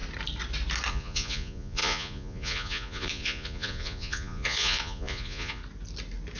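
Escargot shells clicking and rattling against one another and against a foil baking tray as they are picked out by hand, in irregular small clicks with two sharper ones about one and a half and four and a half seconds in.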